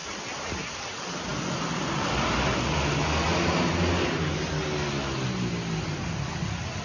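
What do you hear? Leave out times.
Street noise: a steady rushing hiss of wind and traffic.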